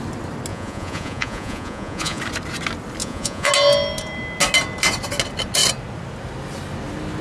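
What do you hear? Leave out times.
Dishes and eating utensils clinking during a meal.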